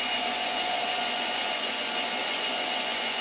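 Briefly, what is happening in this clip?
Belt grinder running, its abrasive belt grinding a steel knife blade.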